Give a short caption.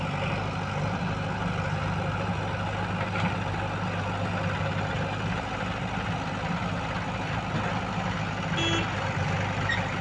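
JCB 3DX backhoe loader's diesel engine running steadily under load while it works its backhoe arm.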